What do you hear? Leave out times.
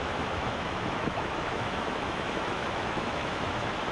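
Brown floodwater rushing down a washed-out dirt road in heavy rain: a steady, dense rushing of water that does not let up.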